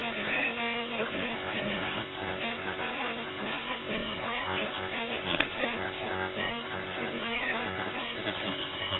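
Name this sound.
outdoor ambience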